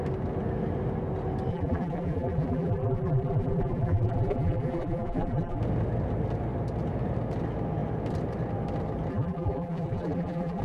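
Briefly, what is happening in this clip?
Inside the cab of a Volvo FH truck at motorway speed: a steady engine drone mixed with tyre and road noise.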